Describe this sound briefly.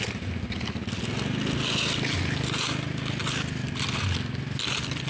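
Dry fallen leaves crackling and scraping as leaf litter is pushed and raked through by hand, with a few sharper crackles, over a steady low hum.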